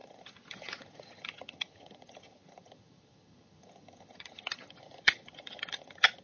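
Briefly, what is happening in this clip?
Plastic Transformers figure in orange car mode being handled and its parts shifted.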